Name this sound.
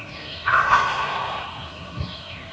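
turkey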